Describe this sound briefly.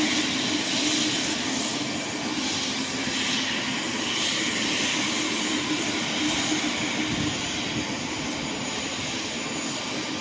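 Twin-engine jet airliner taxiing with its engines at low thrust.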